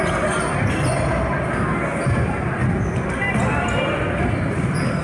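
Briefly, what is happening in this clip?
A basketball bouncing on a hardwood gym floor during play, with many spectators talking around the court in a large, echoing gym.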